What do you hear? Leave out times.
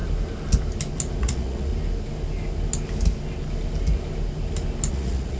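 Scattered, irregular clicks of a computer mouse placing pieces in a map-making program, over a low steady hum.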